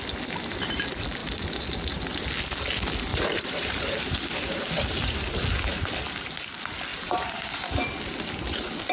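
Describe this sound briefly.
Food frying in hot oil in a pan, with a steady sizzle and a few sharp clicks of a utensil against the pan while it is stirred.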